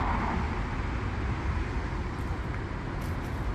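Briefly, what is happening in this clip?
Steady urban road traffic: cars running past on a city street, a continuous low rumble with a few passing swells.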